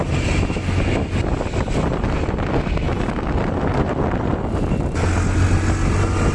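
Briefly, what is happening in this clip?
City road traffic heard from inside a moving vehicle: a steady engine rumble and tyre and road noise.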